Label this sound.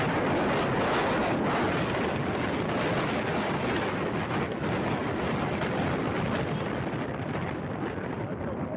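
wind noise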